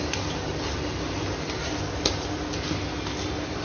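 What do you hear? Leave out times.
Spatula pushing and folding thick sooji halwa around a nonstick pan: soft scraping and squishing, with light clicks of the spatula against the pan.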